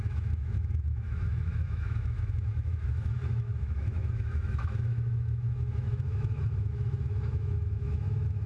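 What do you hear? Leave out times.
Car engine running with a steady, loud low rumble while driving.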